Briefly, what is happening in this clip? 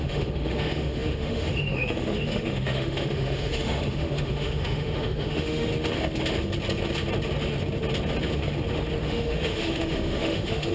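Rally car engine at full effort on a gravel stage, heard from inside the cockpit: its note repeatedly climbs and drops as it accelerates and shifts, over a steady rumble of tyres on gravel.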